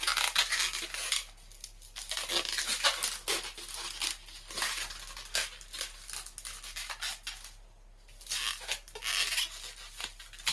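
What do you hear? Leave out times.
Long latex modelling balloons being twisted, bent and handled, rubbing and squeaking against each other and the hands in a dense, irregular run, with a few short pauses.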